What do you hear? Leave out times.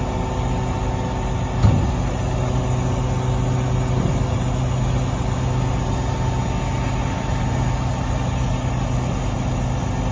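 Volvo FMX 450 dump truck's 13-litre six-cylinder diesel idling steadily while the tipper body lowers.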